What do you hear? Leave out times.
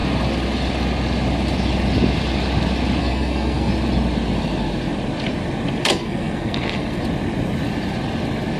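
JR West 321 series electric train standing with a low steady hum.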